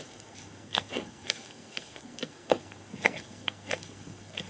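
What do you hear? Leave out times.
A spoon stirring dry kibble in a plastic pet bowl.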